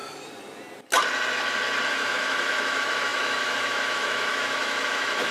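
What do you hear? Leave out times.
Milling machine running with a boring head in the spindle.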